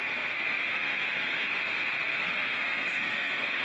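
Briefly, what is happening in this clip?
Steady, loud rush of flowing water, an even hiss with no breaks.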